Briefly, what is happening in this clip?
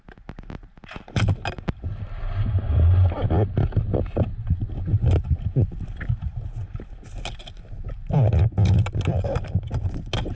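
Underwater sound of a speargun hunt.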